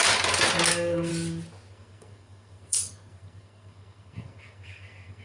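Rustling handling noise with a short hummed 'mmm' from a woman thinking, then a single sharp click about three seconds in. After that there is only faint room hum.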